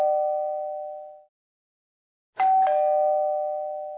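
A two-note ding-dong chime, a higher note followed by a lower one, each ringing out and fading over about two seconds. One chime is fading away at the start, and another sounds about two and a half seconds in.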